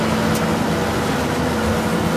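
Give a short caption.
Tracked stump grinder running steadily under load, its engine droning while the cutter wheel grinds a tree stump down to sawdust, with a dense grinding hiss over the engine.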